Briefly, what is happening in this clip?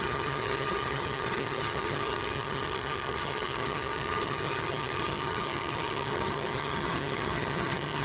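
Outboard motor on a speedboat running at a steady high speed, with its hum holding one pitch, over the rush of the wake and wind on the microphone.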